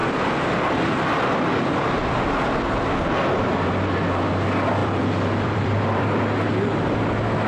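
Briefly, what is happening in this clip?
Jet aircraft engine noise at an airport apron, a steady roar.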